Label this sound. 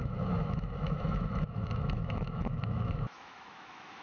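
bicycles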